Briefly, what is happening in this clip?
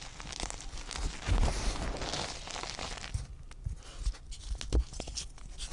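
Hands crushing and crumbling soft gym chalk, loose powder and reformed chalk pieces, a continuous dry crunching and crackling with many sharp snaps.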